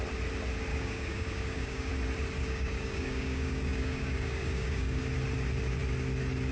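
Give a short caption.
A steady hum with a low rumble, like a running fan or appliance.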